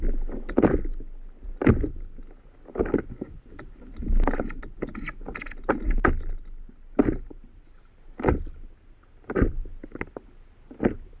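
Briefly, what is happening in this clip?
Small waves slapping and knocking against the hull of an Itiwit 11 inflatable paddle board as it rocks in the chop.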